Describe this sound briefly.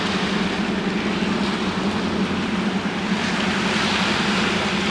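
Steady low drone of ship engines from vessels underway in the channel, over a hiss of wind and waves.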